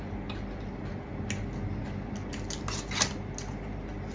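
Scattered small clicks and taps of food and its packaging being handled while eating, clustered around three seconds in, over a steady low hum.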